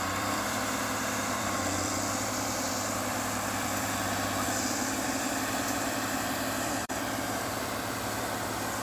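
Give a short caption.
John Deere tractor's diesel engine running steadily under load while it pulls a chisel plow through the field.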